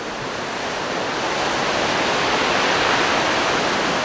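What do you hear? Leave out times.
Sea surf breaking on a rocky shore.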